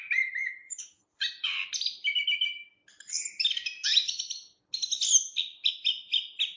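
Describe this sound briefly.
Chestnut-capped thrush (anis kembang) singing vigorously: a long run of rapid, varied phrases of high chirps, fast trills and whistled glides, broken by short pauses.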